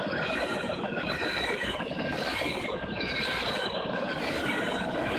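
Freight train's tank cars rolling past, a loud, steady rumble and clatter of steel wheels on rail with thin, high ringing tones above it.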